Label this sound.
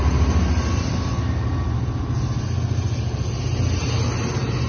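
train horn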